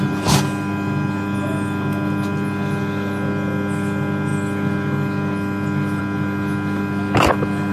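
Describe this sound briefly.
Steady electrical mains hum, a constant buzz made of several even tones. A few light clicks and taps come from handling the phone circuit board and its holder clamps.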